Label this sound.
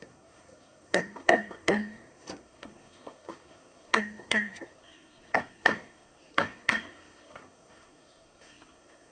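wood strikes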